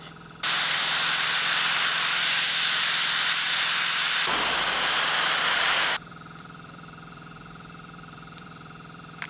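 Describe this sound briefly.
Airbrush hissing as it sprays paint onto a fishing lure, in bursts.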